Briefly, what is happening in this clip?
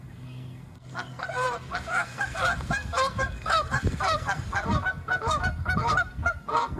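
A group of geese honking.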